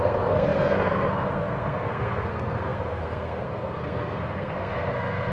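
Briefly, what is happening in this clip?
An MD 500-type light turbine helicopter hovering close by.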